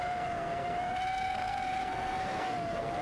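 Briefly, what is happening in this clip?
Vortex Pro FPV racing quadcopter's brushless motors and propellers whining as picked up by its onboard camera, over a rough rush of wind noise.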